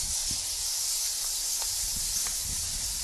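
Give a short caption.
A steady high hiss, with wind rumbling on the microphone and a few soft bumps from the camera being carried over rocks.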